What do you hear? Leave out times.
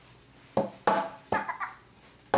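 Talking McDonald's Happy Meal Minion toy, vampire Stuart, playing its recorded Minion laugh through its small speaker in several short bursts, each starting sharply.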